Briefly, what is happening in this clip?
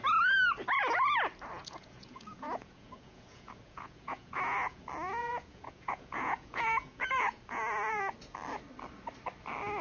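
A 24-day-old Boston Terrier puppy howling in a series of thin, arching cries that rise and fall in pitch.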